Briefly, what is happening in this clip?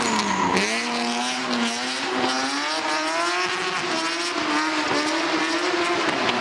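BMW E36 drift car's engine revving up and down continually through its slides, with tyre squeal from the spinning rear tyres.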